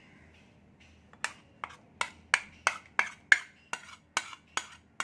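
A steel spoon clinking repeatedly against a ceramic plate and bowl as ground onion paste is scraped off into the bowl. The sharp clinks come about three a second, starting a little over a second in.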